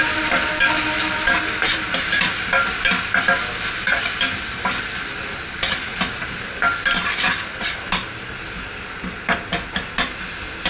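Metal spatula scraping and clicking against a stainless steel pan, several irregular strokes a second, as it stirs chopped tomato and green chillies frying in hot oil, over a steady sizzle.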